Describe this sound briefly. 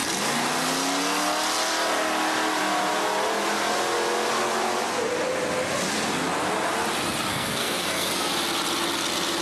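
An engine revving, its pitch rising and falling several times.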